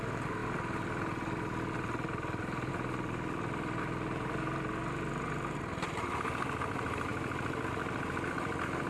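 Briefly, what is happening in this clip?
Royal Enfield Classic motorcycle's single-cylinder engine running steadily while riding along, heard from the rider's seat.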